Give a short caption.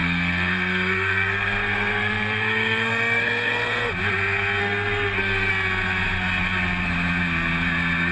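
1988 Honda CBR400RR's inline-four engine at racing revs, heard on board. Its pitch climbs in each gear and drops sharply at each gear change or throttle lift through the corners.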